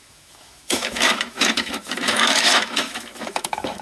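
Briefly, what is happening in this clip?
Hard plastic toy vehicles and garage pieces clattering and knocking as they are handled, in short scattered clicks with brief silent gaps.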